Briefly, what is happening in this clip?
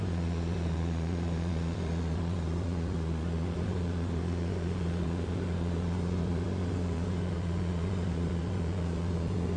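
Robin DR400 light aircraft's piston engine and propeller running steadily in flight, heard from inside the cockpit as an even, low drone.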